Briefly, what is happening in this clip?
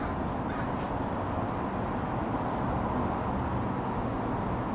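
Crows cawing over steady outdoor background noise.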